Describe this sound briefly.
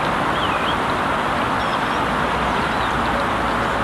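Steady outdoor background hum with a few faint, short bird chirps.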